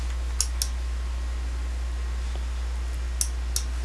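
Computer mouse button clicking: two pairs of sharp clicks, about three seconds apart, as points of a line are placed in charting software, over a steady low hum.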